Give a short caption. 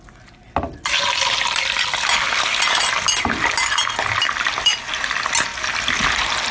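Two light knocks.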